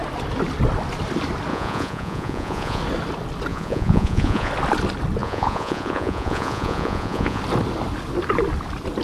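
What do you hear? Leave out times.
Wind buffeting an action camera's microphone on open sea, over water sloshing and splashing around a paddled sea kayak, with a few louder splashes or gusts.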